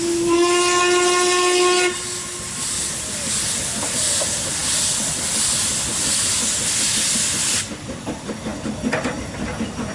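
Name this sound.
steam locomotive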